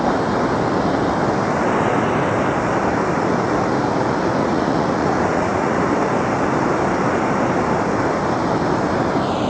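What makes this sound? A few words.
propane torch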